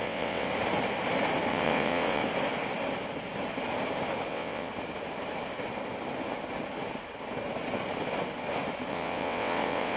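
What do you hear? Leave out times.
WD3012 Diamond Rain fireworks fountain burning with a steady rushing hiss.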